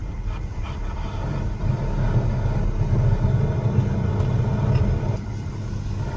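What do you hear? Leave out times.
Proxxon mini lathe running while a parting tool cuts into a spinning 304 stainless steel bar.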